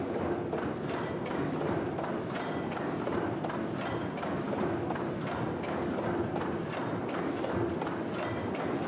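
Large old stationary gas engines running, with about three sharp clicks or knocks a second over a steady hum.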